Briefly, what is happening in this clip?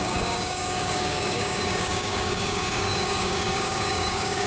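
PET preform injection molding machine running.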